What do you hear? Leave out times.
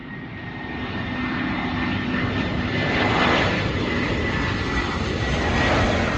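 Jet airliner engines on approach to land: a steady rushing noise with a thin whine falling slowly in pitch.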